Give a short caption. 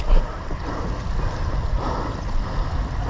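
Wind buffeting a head-mounted action camera's microphone as the wearer runs, a gusty low rumble with the thud of footfalls on paving at running pace.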